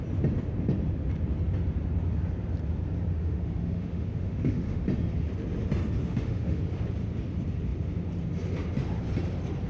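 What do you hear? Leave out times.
Freight cars of a mixed manifest train rolling past at steady speed: a continuous low rumble.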